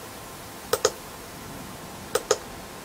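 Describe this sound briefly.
Computer mouse button clicking.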